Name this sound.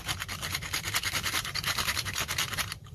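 spice grinder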